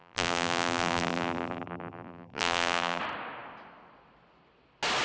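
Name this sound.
rifle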